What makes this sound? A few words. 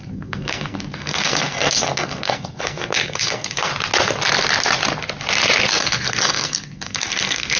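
plastic packaging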